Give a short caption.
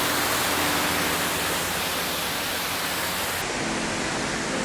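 High-pressure washer spraying a steady jet of water onto a car and the wet ground, rinsing off the wash foam, a loud, even hiss of spray over a steady low hum.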